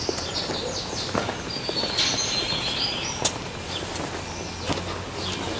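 Birds chirping and singing in short high phrases, strongest in the middle, over faint outdoor background noise, with a few scattered footsteps on a cobblestone street.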